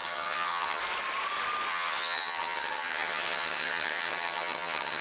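Audience applauding steadily in a large hall, with a few high whoops gliding in pitch over the clapping.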